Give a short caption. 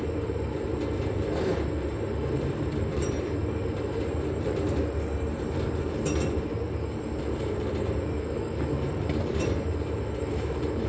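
Industrial mixer with stainless-steel cooling arms running steadily, churning thick xanthan gum paste: a continuous low mechanical rumble with a faint high whine and occasional faint clicks.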